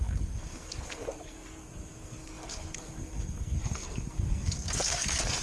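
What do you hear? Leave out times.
Wind rumbling on the microphone over water against a plastic fishing kayak.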